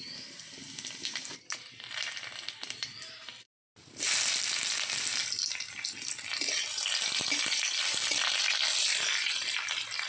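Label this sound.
frying food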